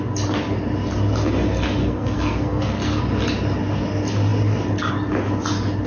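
Two people biting and chewing green grapes: wet squishing mouth sounds with many small scattered clicks, over a steady low hum.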